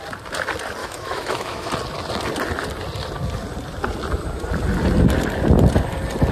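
Electric unicycles riding along a dirt forest trail: steady rolling rumble with wind on the microphone, and a few loud low thumps and buffets near the end.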